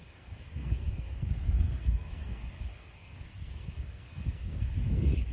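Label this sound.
wind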